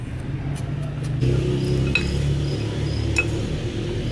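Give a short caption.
A knife and a wooden spoon tossing chopped salad in a ribbed glass bowl: scattered clinks of the knife against the glass, some ringing briefly.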